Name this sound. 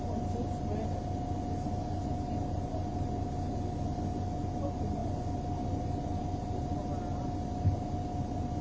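bus engine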